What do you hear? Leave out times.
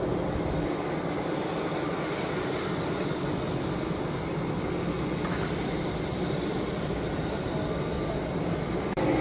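Boeing 747-400 freighter's jet engines running on the ramp.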